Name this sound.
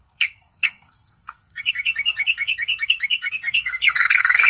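bulbul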